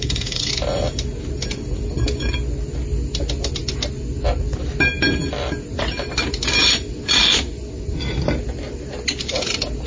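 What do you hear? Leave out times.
Hand socket wrench ratcheting in short runs of clicks and steel tools clinking against the wheel's lug nuts while the nuts are run down and tightened.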